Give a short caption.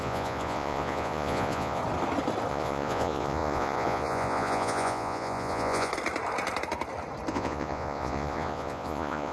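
7.5-inch gauge ride-on live steam train rolling along its track: a steady rumble and rattle of the cars' wheels on the rails.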